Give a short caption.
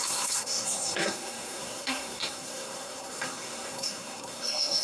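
Wooden spatula stirring sambar in a steel kadai, knocking and scraping against the pan in scattered light clicks.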